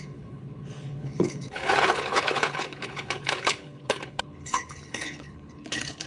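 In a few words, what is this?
ice cubes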